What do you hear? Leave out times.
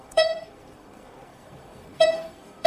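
Operating-room pulse oximeter beeping with each heartbeat.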